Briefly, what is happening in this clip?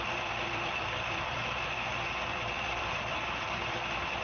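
Steady low mechanical hum with a hiss, even throughout, with no distinct events.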